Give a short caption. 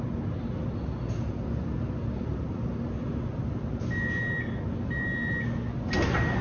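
Steady hum and rumble inside a metro car standing at a platform.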